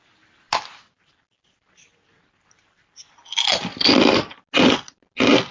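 Crisp deep-fried namak pare (fried maida dough strips) snapping and crunching: one sharp snap about half a second in as a piece is broken by hand, then about five short crunches from about three and a half seconds in.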